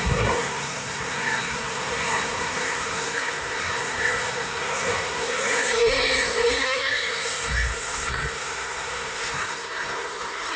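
Cordless drill running steadily with a rotary brush on an extension shaft, scrubbing the charred surface of a shou sugi ban spruce carving to bring up the grain. It gives a steady motor whine with a hiss of bristles on wood and a few louder scrubbing passes.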